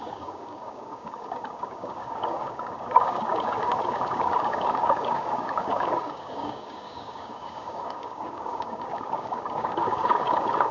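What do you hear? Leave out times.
Scuba diver breathing through a regulator, heard underwater.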